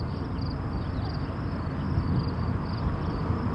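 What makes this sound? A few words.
insect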